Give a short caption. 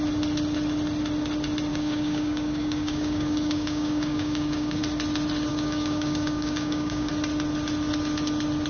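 Submerged arc welding rig running on X80 pipeline steel.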